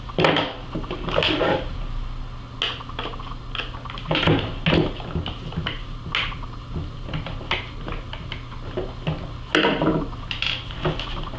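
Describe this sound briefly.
Hard plastic clicks, knocks and rattles as an upright vacuum cleaner's base is taken apart by hand: the bottom plate comes off and the brush roll is lifted out, with parts set down on a wooden tabletop. The clicks come irregularly, several close together at times, over a steady low hum.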